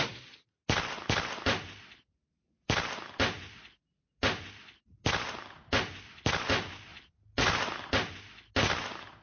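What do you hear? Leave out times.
Gunfire in a shootout.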